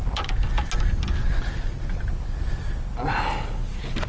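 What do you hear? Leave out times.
Golf iron shot off fairway grass: a sharp click as the clubface strikes the ball, with a low rumble around it. A few fainter ticks follow.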